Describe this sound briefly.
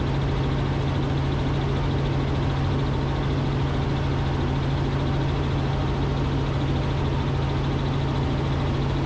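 Robinson R44 helicopter in level cruise heard from inside the cabin: the steady drone of its rotors and piston engine.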